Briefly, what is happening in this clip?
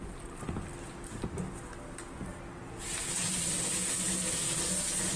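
Soft squishing and patting of hands kneading gram-flour dough in a steel bowl.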